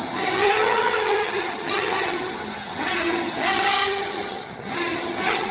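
Nitro engine of a 1/8-scale Tekno NB48.3 buggy, a Novarossi with a tuned pipe, revving high as the buggy laps the track. Its pitch rises and falls with the throttle and climbs sharply about two and a half and five seconds in.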